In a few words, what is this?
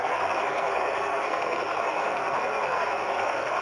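model train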